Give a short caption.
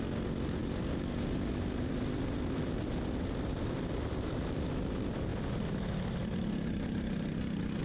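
Racing kart engine running hard under the seat.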